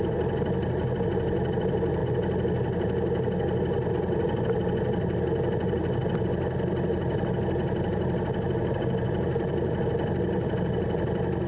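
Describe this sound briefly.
Motorcycle engine idling steadily.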